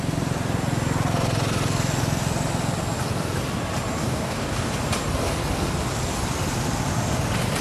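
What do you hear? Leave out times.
Passing road traffic over a steady background rumble.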